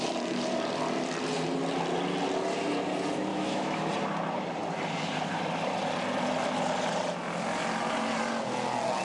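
Street stock race cars' engines running at speed on an asphalt oval. It is a loud, steady drone with several engine notes at once, drifting slightly in pitch as the cars circulate.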